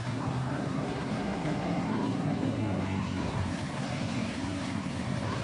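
Several demolition derby cars' engines running together, their pitch wavering up and down as the drivers rev and manoeuvre.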